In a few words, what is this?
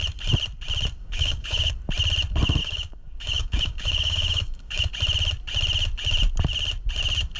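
airsoft gun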